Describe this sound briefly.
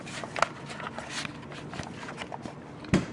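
Handling noise of a camera being passed from hand to hand: faint rustling and scattered clicks.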